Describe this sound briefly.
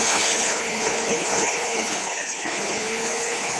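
Electric dust blower running hard, blowing dust out of an open desktop PC case, its motor pitch wavering up and down as the nozzle is moved around.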